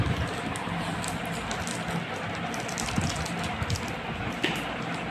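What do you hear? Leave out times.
Plastic chocolate wrapper crinkling in a toddler's hands and mouth, light scattered crackles over a steady background hiss and low hum, with a couple of soft thumps.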